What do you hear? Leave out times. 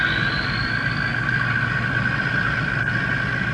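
Fishing-boat machinery running over a steady engine hum.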